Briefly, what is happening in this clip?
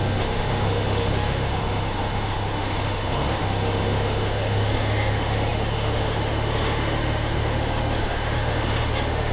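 Motorcycle engine running under way, heard from the bike itself.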